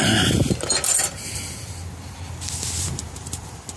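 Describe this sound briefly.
Handling sounds while working under a vehicle.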